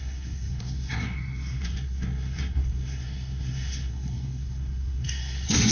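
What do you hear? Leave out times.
Case IH combine's diesel engine idling steadily.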